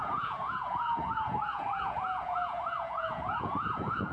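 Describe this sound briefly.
Responding fire engine sirens heard from inside the cab.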